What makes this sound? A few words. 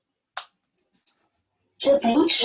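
click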